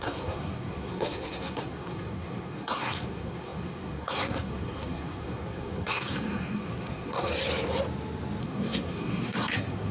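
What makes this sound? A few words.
ladle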